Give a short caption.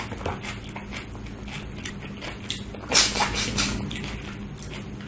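Close-miked eating: a handful of rice and mutton paya curry eaten by hand and chewed.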